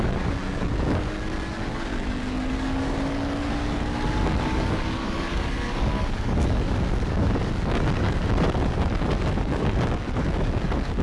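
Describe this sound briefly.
Heavy wind rush on the microphone over a motorcycle's inline-four engine running at road speed.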